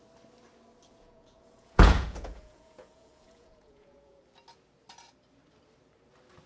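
A single loud bang about one and a half seconds in, heavy and low with a short dying tail, over a faint steady hum; a few faint knocks follow.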